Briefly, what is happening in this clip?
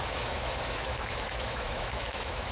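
Car-wash water splashing and running off across wet pavement.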